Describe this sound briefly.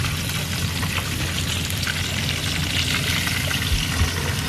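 Whole fish frying in a pan of hot oil on a portable gas burner: a steady sizzle with scattered crackles and pops.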